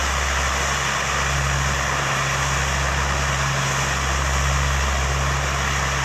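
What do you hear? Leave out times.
Steady drone of aircraft engines running on the airfield.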